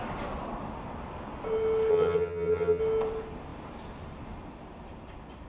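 Steady city traffic rumble with one long horn blast, held for about a second and a half starting about one and a half seconds in. The background then fades down toward the end.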